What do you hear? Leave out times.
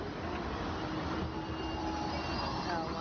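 Blackpool promenade tram running past with a steady low rumble and faint held whining tones.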